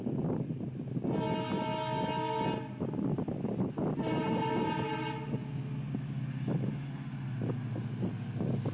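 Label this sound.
diesel locomotive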